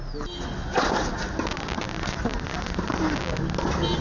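A tennis ball struck by a racket, one sharp crack about a second in, followed by fainter knocks from the court and faint distant voices.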